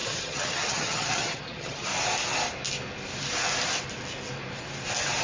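Aerosol can of tinted lace spray hissing in several bursts of about a second each, short gaps between them, sprayed onto the inside of a wig's lace to tint it brown.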